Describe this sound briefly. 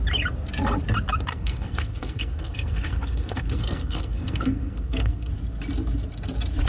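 Budgerigar chicks shuffling and scratching in seed-husk bedding in a cardboard nest box: a run of small irregular clicks and rustles.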